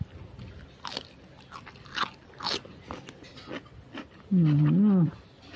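Crisp crunching and chewing as a stick of raw cucumber is bitten and eaten, with a few sharp crunches in the first three seconds. About four and a half seconds in comes the loudest sound: a person's wavering hummed 'mmm' that lasts most of a second.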